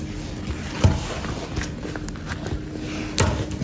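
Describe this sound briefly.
Small scissors snipping through fleshy pig face (ice plant) stems, irregular short snips and clicks several times, with light handling rustle of the succulent cuttings and rubber gloves.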